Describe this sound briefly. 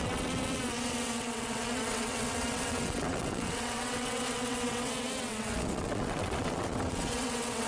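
Walkera TALI H500 hexacopter's electric motors and propellers humming steadily in flight, heard from the onboard camera.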